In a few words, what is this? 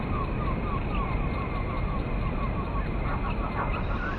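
outdoor ambience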